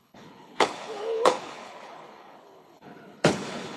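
Aerial fireworks bursting: three sharp bangs, the first two about half a second apart and the third about two seconds later, each trailing off in a long echoing rumble.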